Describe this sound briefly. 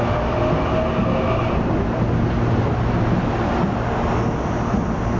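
CPTM Série 8000 CAF electric multiple unit moving past along the platform: steady rail running noise under a whine of several held tones.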